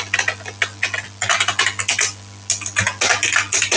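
Typing on a computer keyboard: quick key clicks in irregular runs, denser in the second half and stopping right at the end.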